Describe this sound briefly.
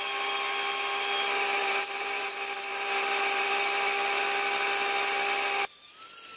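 CNC milling machine's end mill cutting a brass thrust washer from a brass plate: a steady machine whine with cutting noise.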